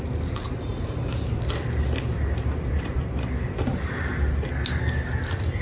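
Close-up eating sounds: chewing with wet mouth clicks and smacks, and fingers mixing rice and chicken curry in a steel plate, with scattered sharp ticks.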